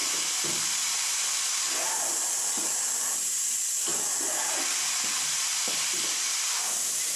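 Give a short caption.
CNC woodworking machining centre running.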